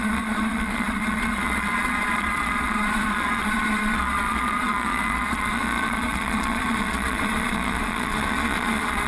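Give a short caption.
Enforcer crackerbox RC boat running at speed, heard from on board: a steady motor note that wavers slightly in pitch, over the rush of water and spray against the hull.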